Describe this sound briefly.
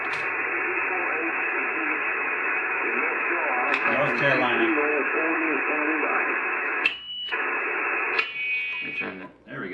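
HF amateur radio receiver audio on the 40-metre band: a distant single-sideband station's voice coming through a steady hiss of band noise, with thin, narrow audio and no highs.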